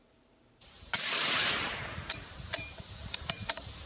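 A single .17 HMR rifle shot from a Savage 93R bolt-action, sudden and loud about a second in, with its report ringing out and trailing off. It is followed by a quick run of sharp clicks.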